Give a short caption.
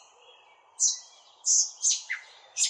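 Several songbirds chirping and calling in quick, short, high notes and trills.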